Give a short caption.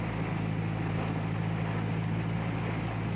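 1958 Cockshutt 540's four-cylinder flathead engine running under way.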